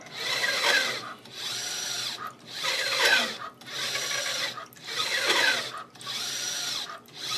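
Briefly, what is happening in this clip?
RCA-10 corrosion scanner's drive motor moving the ultrasonic probe carriage along its rail over a steel pipe during a scan.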